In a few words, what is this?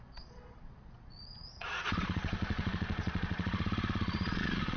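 motorcycle engine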